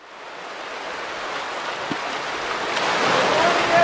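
Surf washing onto a rocky beach, fading in from silence, with faint voices appearing near the end.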